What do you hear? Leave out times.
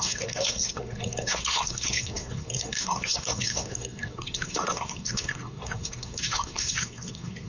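Water splashed by hand over a plastic gold pan and dripping back into a bucket below, in repeated irregular splashes and trickles, as the concentrate in the pan is washed down.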